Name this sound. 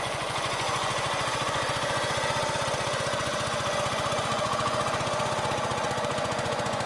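motorcycle engine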